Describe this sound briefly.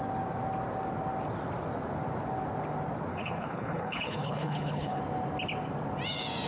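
Northern mockingbird singing.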